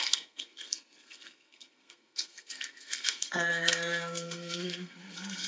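Light clicks and rustles of small objects and packaging being handled. A little past halfway, a woman hums a steady note with her mouth closed for about two seconds; it steps slightly higher just before it stops.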